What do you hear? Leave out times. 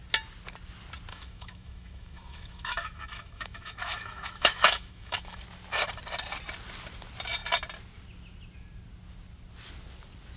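Hands handling small camping gear: scattered clicks, scrapes and light metal clinks.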